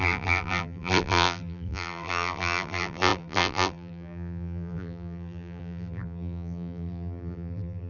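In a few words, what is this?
laughter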